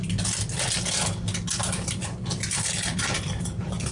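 Rummaging through craft supplies for black air-dry clay: a run of short rustles, crinkles and light clicks over a faint steady hum.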